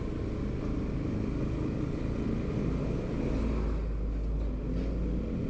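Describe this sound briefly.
A motorcycle riding in road traffic: its engine runs steadily under heavy road and wind rumble.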